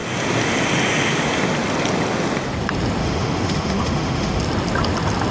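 Underwater ambience picked up by a diving camera: a steady rushing hiss of water, with a sharp click about two and a half seconds in and another near the end.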